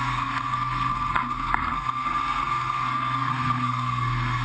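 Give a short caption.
Sports racer's engine running at a fairly steady speed, heard onboard over wind and road noise.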